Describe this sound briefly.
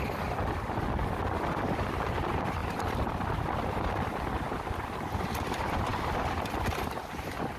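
Wind rushing and buffeting over the microphone on a moving motorcycle, a steady noisy roar that rises and falls in gusts.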